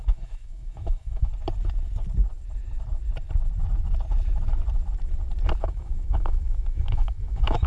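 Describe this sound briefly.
A mountain bike rattling and clattering as it rides down a rough, rocky dirt trail, with many sharp knocks over a steady low rumble of wind buffeting the camera microphone.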